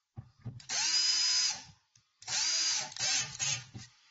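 Cordless drill-driver run in two bursts of about a second each, each spinning up, holding and winding down, with clicks and knocks around them, as it drills and drives a screw through the side of one kitchen cabinet into the next to join them.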